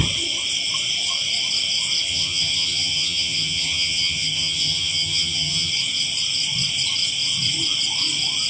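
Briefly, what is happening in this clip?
Night chorus of crickets, a dense, steady, high-pitched trilling, with faint low calls underneath.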